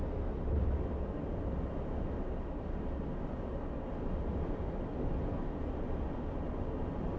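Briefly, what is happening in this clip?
Coach bus at highway cruising speed heard from the driver's cab: a steady low engine and road rumble.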